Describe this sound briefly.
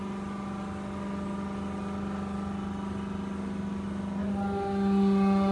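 Hydraulic press running under load, its pump motor giving a steady pitched hum.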